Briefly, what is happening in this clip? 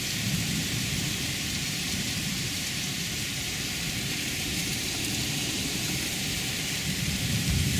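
Heavy rain pouring steadily in a summer thunderstorm, heard from behind a rain-streaked window.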